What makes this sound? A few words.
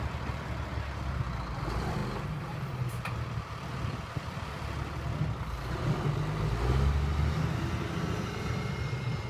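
truck engine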